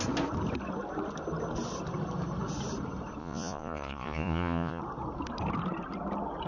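Underwater rushing and gurgling of scuba divers' exhaled bubbles streaming up past the camera, a dense low noise. It cuts off suddenly at the end.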